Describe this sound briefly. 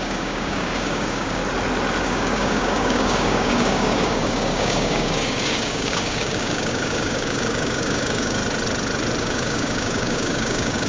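Camper van driving.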